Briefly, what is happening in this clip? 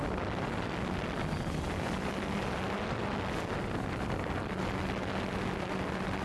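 A small camera drone's electric motors and propellers hum steadily, the hum shifting slightly in pitch and strength as it manoeuvres, with wind rushing over its microphone.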